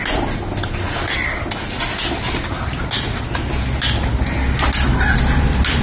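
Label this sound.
rooster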